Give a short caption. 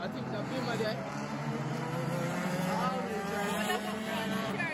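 A pack of race cars running on a distant circuit, their engines making a steady drone with several engine notes rising and falling as the cars accelerate and lift. Spectators talk over it nearby.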